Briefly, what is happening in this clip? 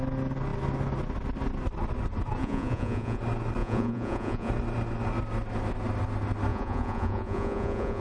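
Opel Speedster 2.2's four-cylinder engine heard from inside the cabin on a circuit lap, its pitch rising under acceleration and dropping back at each gear change or lift several times. Wind and tyre noise run underneath.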